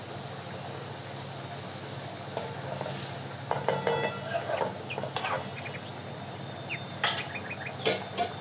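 A metal spoon stirring a simmering mustard fish curry in a metal kadai, clinking and scraping against the pan in two spells, about three and a half seconds in and again a second or so before the end. The curry sizzles gently underneath, over a steady low hum.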